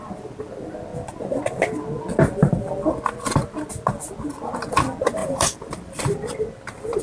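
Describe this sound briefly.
Irregular clicks and light knocks of small plastic and metal parts being handled and fitted on an opened hand mixer's motor assembly.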